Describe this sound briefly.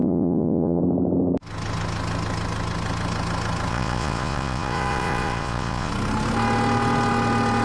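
Toy-vehicle engine sound running steadily.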